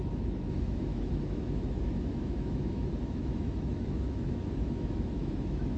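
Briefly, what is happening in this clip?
Airliner cabin noise in flight: a steady low roar of engines and rushing air, with a thin steady tone above it.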